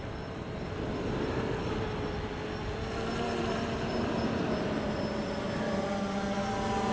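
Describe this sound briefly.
3DR Solo quadcopter's motors and propellers humming.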